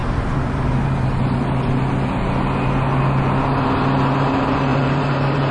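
Steady mechanical drone: a low, even hum under a broad rushing hiss, with no breaks or changes in rhythm.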